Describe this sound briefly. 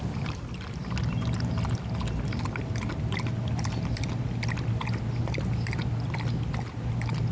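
Beagle lapping liquid from a bowl: a steady run of small wet clicks and slurps, with a low steady hum behind it.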